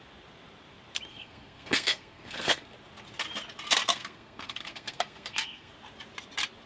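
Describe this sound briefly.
Light metal clinks and rattles of a folding stove's wire grill grate being handled and packed away in a canvas bag, in irregular bursts of short, sharp clicks with handling rustle in between.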